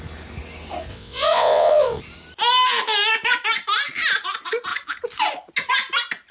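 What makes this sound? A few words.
laughter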